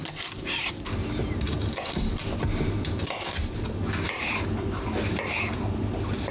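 Kitchen knife chopping vegetables on a wooden chopping board: irregular knocks of the blade striking the wood, over a steady low hum.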